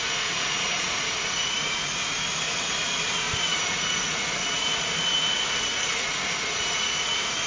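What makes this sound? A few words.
motor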